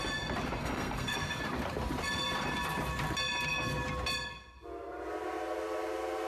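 A train running, rattling and clicking along the track. About two-thirds of the way through, a train horn starts and holds one steady blast.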